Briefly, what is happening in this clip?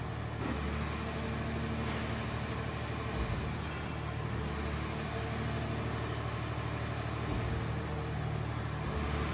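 Hydraulic power unit of a mobile scrap car baler running steadily while the hydraulic cylinders swing the press lid and side wall, with a few metal clanks.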